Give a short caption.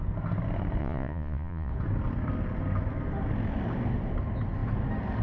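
Steady wind rumble and rolling noise from a bicycle moving along a city street, picked up on a bike-mounted action camera, with traffic noise around it.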